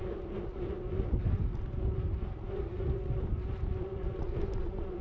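Wind buffeting the microphone over the low rumble of mountain bike tyres rolling along a narrow paved path, with a steady hum from the tyres.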